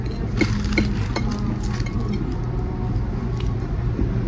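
Metal cutlery clinking lightly against a dish, a handful of scattered clinks over a steady low hum.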